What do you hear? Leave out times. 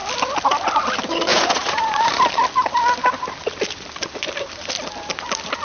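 A flock of chickens clucking and calling over one another.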